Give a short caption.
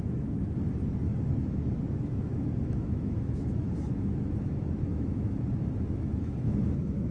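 Steady low roar of a Boeing 787-9 Dreamliner's cabin in flight: engine and airflow noise heard from inside, unchanging throughout.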